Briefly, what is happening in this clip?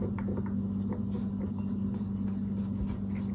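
Light metal clicks and taps of a chainsaw clutch drum and sprocket being handled and slid onto the crankshaft by gloved hands, over a steady low hum.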